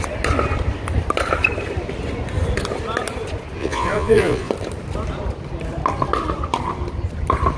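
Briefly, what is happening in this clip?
Pickleball paddles striking a hard plastic ball during singles rallies: sharp, hollow pocks at irregular intervals, with voices in the background.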